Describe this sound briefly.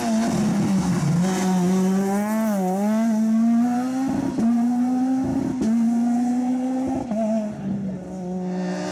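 Peugeot 207 rally cars driven hard on a tarmac stage, one after another: the engine revs climb and drop again and again with the gear changes, with short sharp cuts in the engine note and tyre squeal through the corners.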